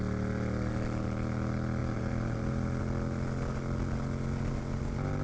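Yamaha MT-07's 689 cc parallel-twin engine through a full Akrapovic titanium exhaust, cruising steadily in sixth gear. Its note sinks slightly, then shifts in tone about five seconds in.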